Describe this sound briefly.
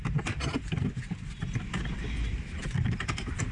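Steel rods and parts of a homemade chain-making jig clinking, rattling and scraping as it is handled and worked.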